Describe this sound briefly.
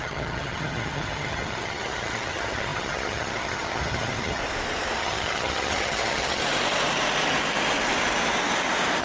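Steady outdoor street hum.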